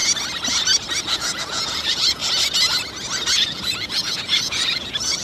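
Many terns calling at once: short, high, sharp calls overlapping without a break.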